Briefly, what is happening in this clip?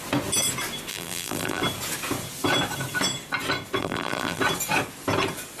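Old vise's metal parts clanking and clinking as it is taken apart and handled on a wooden board and workbench: irregular knocks of heavy iron pieces, with small rattles of nuts and the screw.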